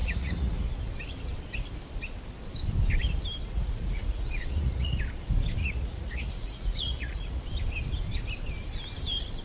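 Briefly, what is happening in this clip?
Countryside ambience: many birds chirping and calling over a steady high insect drone.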